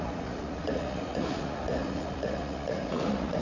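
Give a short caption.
Stylus tapping and clicking against the glass of an interactive smart-board screen during handwriting.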